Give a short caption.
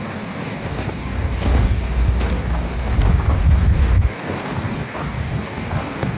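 Outdoor wind-and-water noise beside a pond: a steady hiss.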